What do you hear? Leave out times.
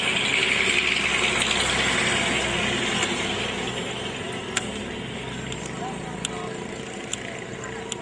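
A vehicle engine running steadily under a background murmur of people's voices.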